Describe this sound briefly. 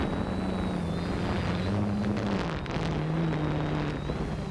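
A 3DR Solo quadcopter's electric motors and propellers heard from on board: a steady hum with a thin high whine.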